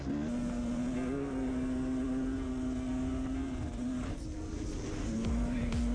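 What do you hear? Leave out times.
Sherco two-stroke enduro dirt bike engine heard from the onboard camera while racing, its revs rising and falling over and over with the throttle and gear changes.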